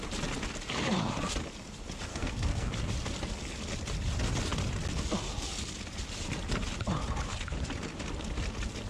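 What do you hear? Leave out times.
Mountain bike riding down a rough, muddy trail: tyre and frame noise with frequent knocks and rattles, and wind rumbling on the chest-mounted microphone.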